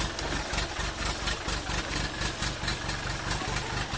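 Farm tractor's diesel engine running at a steady low speed, its exhaust beating in even pulses, heard up close from on board as the tractor drives along a rough dirt track.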